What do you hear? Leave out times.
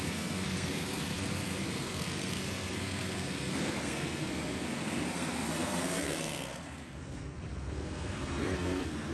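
A full start gate of 450-class motocross bikes revving hard together and launching off the line, many engine notes piled on top of each other.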